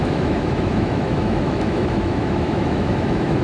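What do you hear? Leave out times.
Steady in-flight cabin roar of an Airbus A320-232 heard from a window seat beside the wing engine: the IAE V2500 turbofans and rushing airflow, with a faint steady high whine over the top.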